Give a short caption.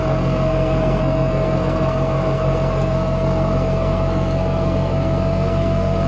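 Tractor diesel engine, plausibly a Fiat DT55-56, running steadily under load while pulling a two-row corn planter, with a steady high whine over the engine.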